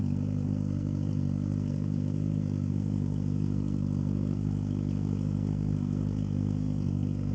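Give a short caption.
Kawasaki ZX14R inline-four idling through Extremeblaster XB08 dual slip-on mufflers after a cold start.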